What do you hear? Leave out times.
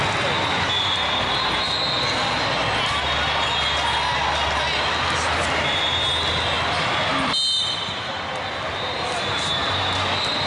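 Reverberant babble of many voices in a large indoor hall, with players calling out and occasional thuds of a volleyball being struck.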